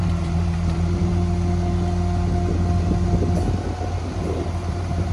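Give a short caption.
Rear-loading garbage truck running with its hydraulic compactor working on a hopper load of tree branches.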